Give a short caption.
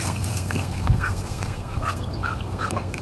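Yellow Labrador puppy tussling with a ring toy in the grass: scuffling and rustling with small puppy noises throughout.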